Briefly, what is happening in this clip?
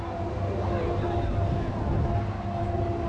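Spinning balloon-gondola amusement ride in motion: a steady machine hum from the ride that fades in and out as it turns, over a low rush of wind and motion noise, with a few knocks from the gondola.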